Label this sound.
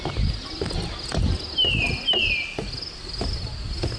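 bird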